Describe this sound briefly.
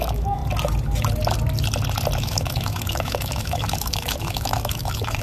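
A thin stream of water pouring onto a rose-ringed parakeet's wet feathers and splashing into a bucket of water, a steady pour and splatter with a few brief breaks. A low hum runs underneath.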